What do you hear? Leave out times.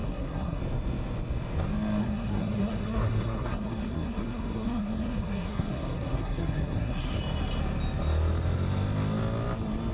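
Yamaha R15M's single-cylinder engine, heard from the rider's seat while riding. Its pitch rises and falls repeatedly as the bike accelerates, holds high revs and slows.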